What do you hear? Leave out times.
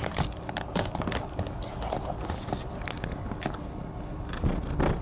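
Close handling noise on a camera: scattered clicks, knocks and rubbing as a cat presses against it and a hand adjusts it, over a steady low hum.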